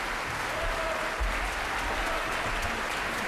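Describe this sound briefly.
Large concert-hall audience applauding steadily, with a few short low thumps now and then.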